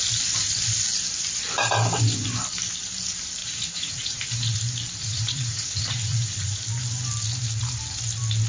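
Pork belly and eggplants sizzling in a grill pan, a steady hiss with scattered small crackles of spitting fat and one sharper crack about one and a half seconds in. A low steady hum sounds underneath.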